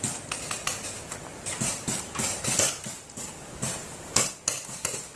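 Paintball markers firing: a fast, irregular run of sharp pops and clicks, several a second, with one louder pop about four and a half seconds in.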